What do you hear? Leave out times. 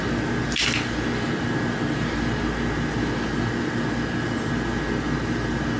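Steady low background hum of a small room.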